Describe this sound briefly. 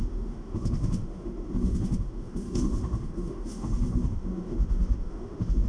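Low rumble of a car driving at highway speed, heard from inside the car.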